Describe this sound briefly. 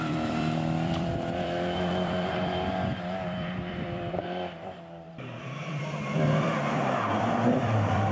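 Škoda Favorit rally car's four-cylinder engine revving hard as it drives past, its note climbing and dropping repeatedly through gear changes and corners. Several separate passes are cut together.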